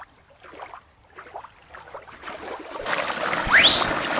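Running water of a shallow creek over rocks, which comes in suddenly about three seconds in after a quieter stretch, with a short rising chirp just after it starts.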